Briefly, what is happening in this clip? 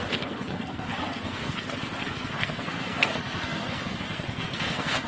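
Wind on the microphone and sea water lapping around a bamboo fishing platform, over a steady low hum.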